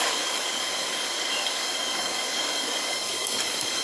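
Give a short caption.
Steady rush of a shallow river running over stones.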